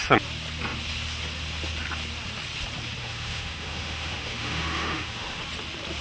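Cattle mooing: one call at the very start and a fainter one about five seconds in, over a steady low hum.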